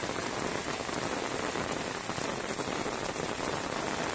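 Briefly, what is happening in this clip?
Heavy rain falling steadily on a wet paved road and the grass and leaves beside it, an even hiss with no let-up.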